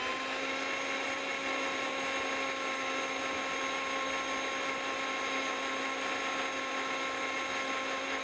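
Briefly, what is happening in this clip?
Indian mixer grinder's motor grinding coconut and spices to a thin paste in a small stainless-steel jar.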